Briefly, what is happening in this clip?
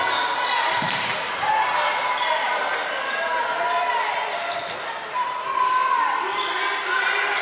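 Basketball bounced on a hardwood gym floor during play, with overlapping voices of players and spectators in the large gymnasium.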